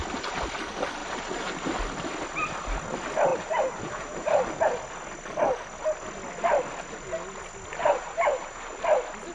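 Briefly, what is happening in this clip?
A dog whining and yipping in many short, pitched calls that come in irregular runs.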